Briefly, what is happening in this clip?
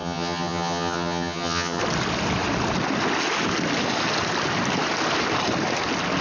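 High-speed passenger ferry running past at speed: a steady rush of water from its bow wave and wake.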